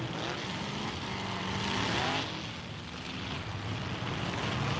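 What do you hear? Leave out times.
Several demolition derby cars' engines revving hard, their pitch rising and falling as they are floored and let off, with a few sudden crashes of car bodies slamming into each other.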